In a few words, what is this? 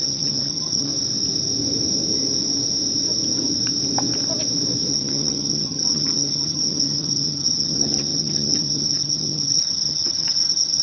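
insects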